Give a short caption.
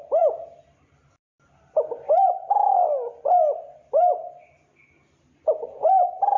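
Spotted dove cooing.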